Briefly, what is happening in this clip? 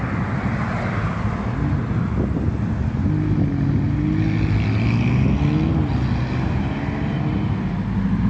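Sports car engines running and accelerating as cars drive off one after another, the engine pitch rising several times over steady road noise.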